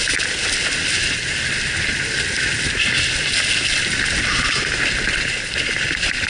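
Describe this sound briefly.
Mountain bikes rolling along a dirt trail strewn with dry leaves: a steady thin hiss of tyres and air, broken by frequent small clicks and rattles as the bikes go over bumps.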